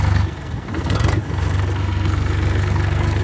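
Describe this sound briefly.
Sonalika DI 47 RX tractor's diesel engine running under load as the tractor works through a ditch.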